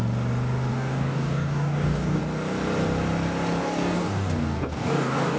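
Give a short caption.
1966 Corvette's 300 hp 327 small-block V8 heard from the driver's seat while driving, the four-speed manual pulling through the gears.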